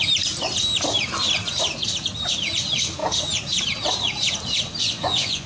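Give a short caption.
Small chicks peeping without pause, many short high notes that each fall in pitch, over a hen's low clucking.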